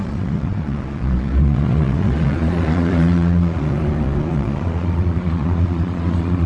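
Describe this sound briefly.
Busy multi-lane road traffic: car and motorcycle engines running and tyres rolling in a steady hum.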